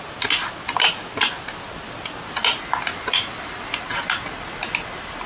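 Irregular, sharp clicks of a computer keyboard and mouse, about a dozen in all, some in quick pairs, over a faint background.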